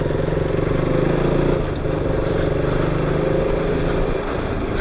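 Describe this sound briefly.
KTM RC sport motorcycle's single-cylinder engine running steadily while riding, heard from the rider's position.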